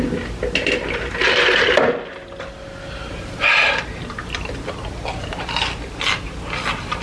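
Small clicks and soft rustles of fried food being handled on a metal serving tray, close to the microphone. There are a few louder noisy bursts, one ending in a sharp click about one and a half seconds in.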